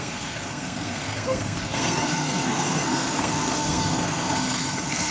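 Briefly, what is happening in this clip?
Crankshaft grinding machine's wheel grinding an Alto 1000cc crankshaft journal under coolant spray.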